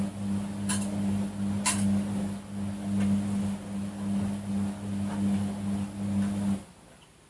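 Steady low electrical hum, a low tone with a couple of higher overtones, with a few light clicks of the paper booklet being handled about a half and one and a half seconds in. The hum cuts off suddenly about six and a half seconds in.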